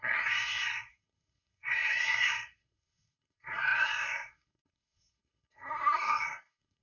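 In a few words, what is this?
cat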